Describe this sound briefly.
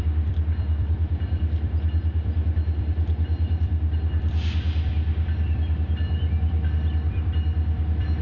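Diesel locomotive working with a deep, steady engine throb, its multi-note air horn blowing the grade-crossing signal: two long blasts, a short one.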